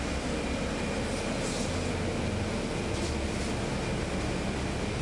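Interior sound aboard a NABI 40-SFW transit bus: its Cummins ISL9 inline-six diesel running with a steady low hum and broad rumble, and a faint steady high whine above it.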